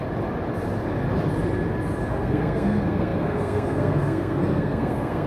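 Steady rumble and hiss of a rail train running in a station, even throughout with no distinct knocks or calls.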